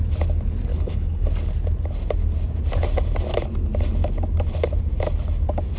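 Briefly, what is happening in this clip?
Steady low rumble of wind on a GoPro's microphone, with scattered light clicks and taps at irregular intervals.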